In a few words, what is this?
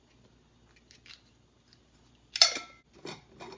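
travel mug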